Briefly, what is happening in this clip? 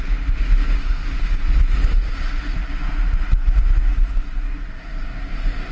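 Wind buffeting an action camera's microphone during a fast ski descent, a heavy gusting rumble, with skis hissing and scraping over packed snow.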